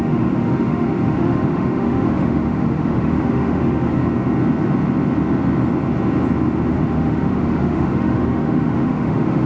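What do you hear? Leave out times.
Cabin noise inside a Boeing 737-800 climbing after takeoff: its CFM56 turbofans and the airflow make a steady low rumble.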